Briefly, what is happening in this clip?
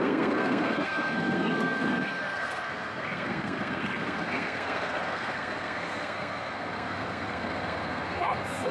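Diesel-electric locomotives, Soo Line 4598 and a CP Rail unit, moving slowly forward: a low engine rumble with a thin steady high whine.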